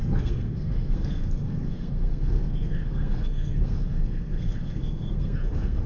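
Steady low rumble of a city bus driving, heard from inside the bus near the front: engine and road noise.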